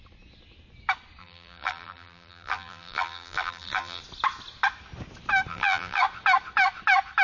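Hand-held turkey call worked to imitate a hen. First comes a string of sharp, single clucks at uneven spacing. Then, about five and a half seconds in, a steady run of yelps follows at about three a second.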